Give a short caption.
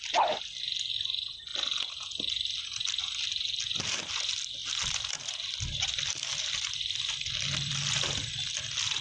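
Scissors snipping through a thin plastic bag and the plastic crinkling and rustling as it is handled and pulled open, in irregular crackles and clicks over a steady high hiss.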